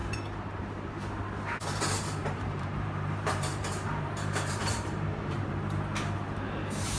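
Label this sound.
fork on plate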